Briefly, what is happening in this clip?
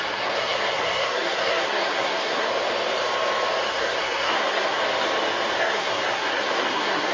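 LL-302 robot vacuum cleaner running: its suction fan and brushes make a steady whir.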